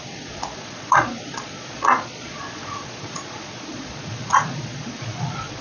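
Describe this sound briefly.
Computer mouse buttons clicking: about a dozen short, sharp clicks at irregular intervals, some in quick succession, as on-screen components are selected and dragged into place.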